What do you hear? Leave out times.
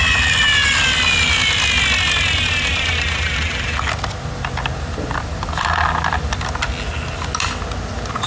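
Plastic toy garbage truck being handled: scattered sharp clicks and knocks of its plastic parts.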